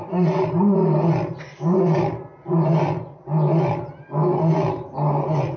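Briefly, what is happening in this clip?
Two lions roaring together in one bout.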